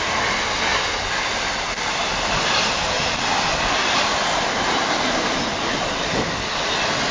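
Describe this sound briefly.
Container freight train's wagons rolling past close by: a continuous loud rumble and clatter of steel wheels on rail.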